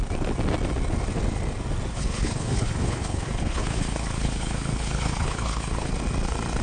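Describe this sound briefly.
Honda H'ness CB350's single-cylinder engine and exhaust running steadily under way, heard from the rider's seat, with wind on the microphone.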